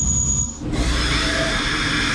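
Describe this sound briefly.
Tornos GT32 Swiss-type CNC lathe machining a brass bar, thread cutting with coolant: a steady high machine whine over cutting noise.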